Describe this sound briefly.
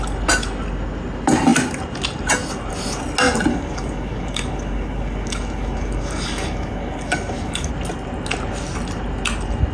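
Close-up eating sounds: chewing a bite of buffalo heart meat, with sharp clicks and taps now and then as fingers mix rice on a steel plate.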